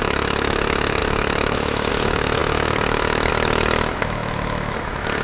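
Go-kart engine running at speed on the track, picked up by a camera mounted on the kart together with wind noise. About four seconds in there is a short click and the sound drops a little.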